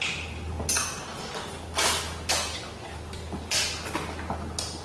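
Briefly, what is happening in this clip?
A child eating a green orange, biting and sucking at the fruit: a string of short, sharp mouth sounds, about eight in all, over a faint steady low hum.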